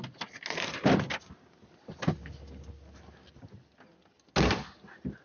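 A person climbing into a car's driver's seat: shuffling and rustling against the seat and body, with a few thumps, the loudest two about half a second in and about a second before the end.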